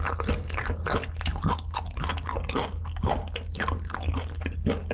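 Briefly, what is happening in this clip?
Close-miked chewing of raw tuna sashimi wrapped in seaweed.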